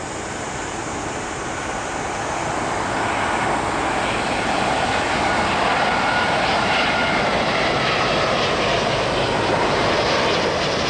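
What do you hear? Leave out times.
Jet airliner engines at approach power as the planes pass low on final approach: a Boeing 777-300ER's GE90 turbofans running with a whine that shifts in pitch.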